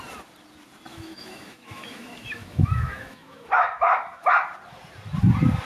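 Three quick animal calls in close succession about three and a half seconds in, with low thuds shortly before and near the end.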